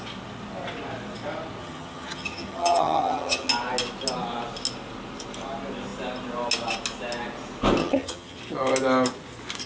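Scattered sharp metal clinks and taps as a heavy root is bolted to a steel lathe faceplate under hanging hoist chains, with a low thump about eight seconds in. A man's voice speaks briefly in between.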